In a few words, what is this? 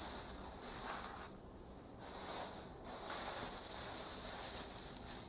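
plastic bag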